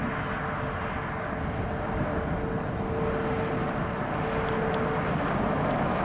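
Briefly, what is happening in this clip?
Ram chassis-cab paramedic ambulance driving past.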